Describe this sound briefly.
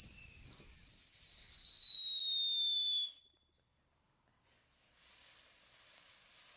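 TNT Triplane Attack ground firework going off.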